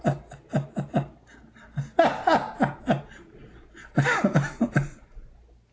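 A man laughing in quick runs of short 'ha' syllables, each dropping in pitch, in three bouts with brief pauses between.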